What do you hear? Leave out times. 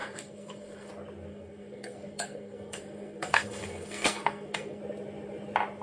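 Steel spoon clinking against a steel mug and a glass mixing bowl while spooning powdered sugar.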